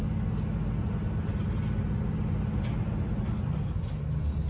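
A boat's diesel engine running with a steady low drone, its note shifting slightly about four seconds in.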